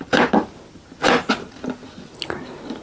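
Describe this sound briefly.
Chef's knife cutting through raw potatoes and striking a plastic cutting board.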